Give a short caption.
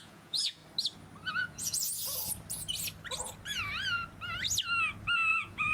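Baby monkeys squealing and cooing with high, wavering calls.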